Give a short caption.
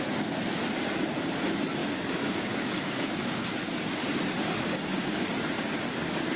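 Florida East Coast Railway freight cars passing at speed over a grade crossing: steady, loud rolling of steel wheels on rail.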